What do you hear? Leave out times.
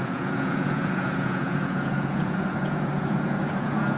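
Large yard forklift's engine running steadily as it drives with a fishing boat raised on its forks.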